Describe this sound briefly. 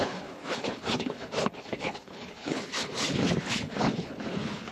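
Irregular scraping and rubbing with many light knocks, the sound of objects being handled and shifted about.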